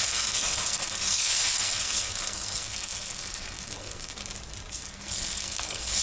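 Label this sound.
dosa batter sizzling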